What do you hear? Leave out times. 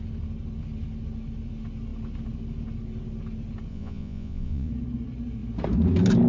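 Holden VZ SS Ute's 5.7-litre V8 heard from inside the cabin, idling.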